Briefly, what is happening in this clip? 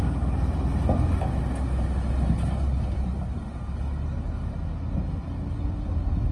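Heavy diesel engines of dump trucks and a Shantui DH17 crawler bulldozer running steadily as soil is tipped and pushed, with a few short clanks.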